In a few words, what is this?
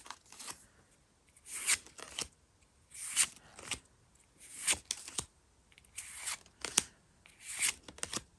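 playing cards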